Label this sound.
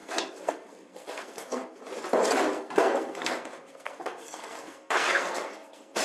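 power drill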